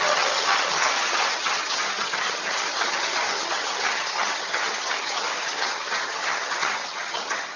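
A congregation applauding, the clapping loud at first and slowly dying away toward the end.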